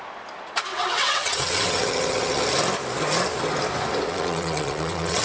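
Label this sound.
truck engine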